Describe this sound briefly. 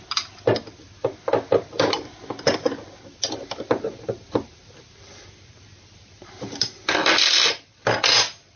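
Steel spanners clicking and clinking against the brass fitting and metal body of a fuel pressure gauge while the fitting is tightened: a string of short, sharp metallic ticks.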